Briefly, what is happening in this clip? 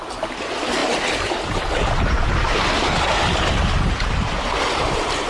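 Wind gusting across the microphone.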